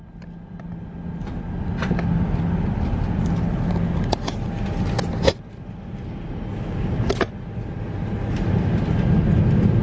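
Airliner cabin noise: a steady low rumble of engines and airflow that grows louder over the seconds, with a few sharp clicks and knocks of handling near the seat.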